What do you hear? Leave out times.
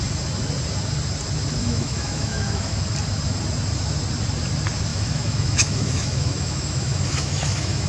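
Steady high-pitched buzzing of insects over a low, even rumble. Two sharp clicks and a few faint, short chirping calls stand out.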